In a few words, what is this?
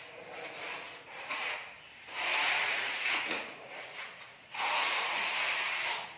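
wall scraping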